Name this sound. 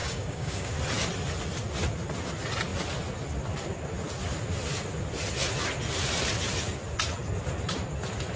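twigs snapping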